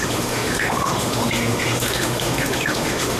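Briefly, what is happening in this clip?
Water flowing and trickling in a shallow, brim-full open-top planted aquarium, with many small drips and splashes over a steady watery hiss.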